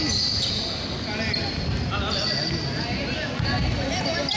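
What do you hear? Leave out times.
Basketball game in a gym: a ball dribbling and sneakers squeaking on the court, under steady crowd chatter and shouts in the echoing hall.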